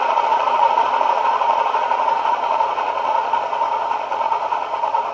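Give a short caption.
Howes DCC sound decoder in a Heljan OO-gauge Class 26, playing a recorded Sulzer six-cylinder diesel engine through two small bass-enhanced speakers inside the body. The engine sound dies away steadily.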